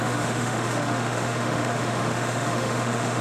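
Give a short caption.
8mm film projector running: a steady mechanical whir and fast clatter over a constant low hum, unchanging throughout.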